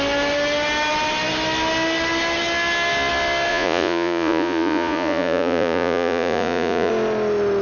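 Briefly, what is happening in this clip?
2008 BMW M6's 5.0-litre V10, breathing through a K&N intake and a Corsa exhaust with the secondary catalytic converters removed, pulling at full throttle on a chassis dyno.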